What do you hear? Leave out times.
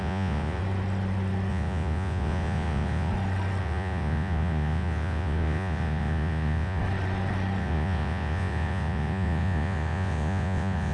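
Farm tractor engine running while driving, heard from the seat.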